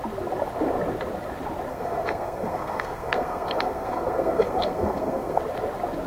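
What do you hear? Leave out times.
Underwater ambience.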